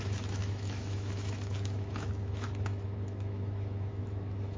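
Green cardamom pods poured from a plastic bag into a pan of whole spices, clicking and pattering as they land, with the bag crinkling. A steady low hum runs underneath.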